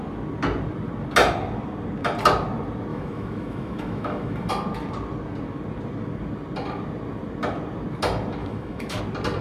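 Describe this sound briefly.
A metal cage key hanging on a chain clinking against the wire bars of a pet cage as a cat bats and bites at it: irregular sharp clinks, often several in quick succession.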